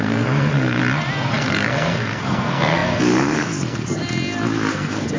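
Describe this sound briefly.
Several motocross dirt bike engines revving up and down at once, their pitch rising and falling with the throttle and gear changes.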